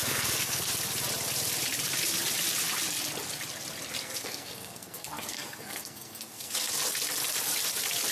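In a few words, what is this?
water spray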